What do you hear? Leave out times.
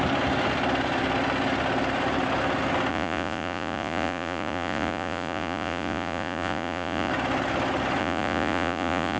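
Rice-husk bran grinding mill, belt-driven by a small single-cylinder diesel engine, running steadily as it grinds husks into fine bran. A constant engine hum with a held mid-low tone.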